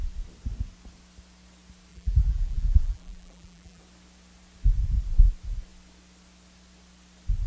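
Dull low thumps and rumbles, three times about two and a half seconds apart, as a steel workpiece is shifted by hand in a milling-machine vise to square it against an angle gauge. A faint steady hum runs underneath.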